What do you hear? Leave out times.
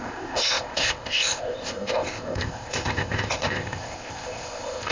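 Slotted metal spatula scraping and clacking against a steel wok, stirring minced garlic as it fries in oil. The strokes come in bursts.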